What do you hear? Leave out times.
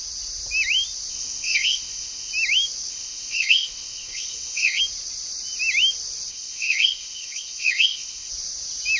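Green-backed becard calling.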